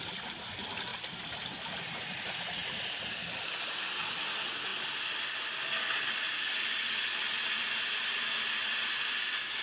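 Hydro jetter running at about 4,000 PSI inside a four-inch cast iron sewer line: a steady hissing rush of high-pressure water spraying through the pipe and the clear jetter tool body, growing a little louder in the first few seconds. It is scouring heavy scale and corrosion out of the line.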